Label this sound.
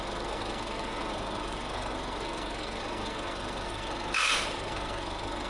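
bus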